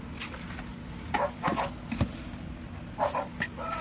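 Short animal calls, several in a row, with a brief pitched call near the end, over faint rustling of photobook pages being turned.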